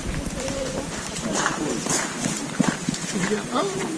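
Indistinct voices talking in the background, with a few scattered clicks like footsteps.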